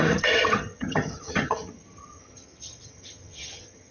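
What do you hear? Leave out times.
Wooden spoon stirring and scraping meat and sliced sausage around an aluminium pressure-cooker pot.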